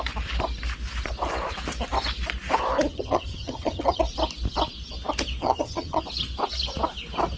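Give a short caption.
Chickens clucking.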